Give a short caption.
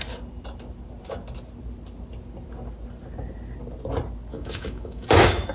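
Snap-ring pliers and a steel retaining ring clicking and clinking against the sun gear and sun shell as the ring is worked onto its groove, made fiddly by pliers slightly undersized for the ring. Several sharp metal clicks at uneven intervals, a few with a brief ring.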